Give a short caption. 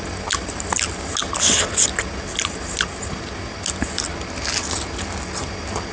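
Close-miked chewing and wet mouth clicks and smacks of a man eating luchi (puffed fried bread) with egg curry. Many short, sharp clicks are scattered throughout.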